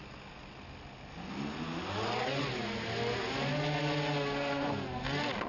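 Quadcopter's electric motors and propellers spooling up about a second in, the pitch rising, then running with a wavering pitch as the ducted platform wobbles. Near the end comes a clatter as it tips over and crashes, an instability the builders traced to a loose gyro wire.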